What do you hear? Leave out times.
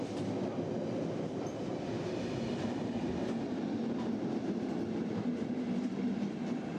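An engineers' train of wagons with Class 73 locomotives at each end passing at speed close by, loud and continuous, its wheels running over the rails.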